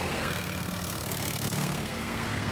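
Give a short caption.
Road traffic passing close: motor scooters, cars and a truck drive by one after another, their engines swelling and fading with each pass over a steady low hum.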